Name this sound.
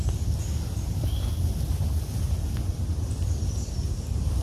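outdoor ambience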